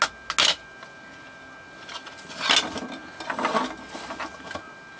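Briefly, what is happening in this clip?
Plastic clamshell housing of a Blue Point cordless screwdriver being pried apart by hand.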